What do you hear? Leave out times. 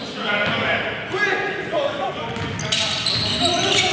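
Basketball game in a gym: a ball bouncing on the hardwood court among people's voices, all echoing in a large hall.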